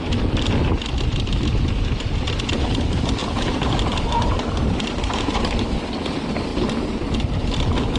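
Mountain bike riding along a packed-dirt forest trail: steady tyre rolling noise over dirt and small stones, with frequent small clicks and rattles from the bike, and wind buffeting the microphone.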